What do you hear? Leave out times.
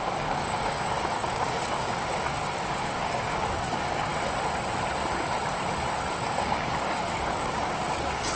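Steady rain falling, an even continuous hiss with no breaks.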